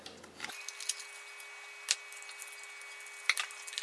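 A few light, sharp clicks and taps as hands handle a small wire connector and fit it into a slot in a project box, over a faint steady hum.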